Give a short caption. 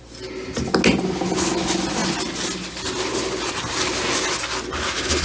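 Paper towel rubbing Brasso over a 3D-printed Bronzefill plaque, a faint scratchy wiping sound as the bronze-filled surface is polished.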